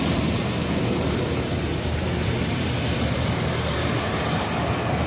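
Waterfall running: a steady hiss of falling water.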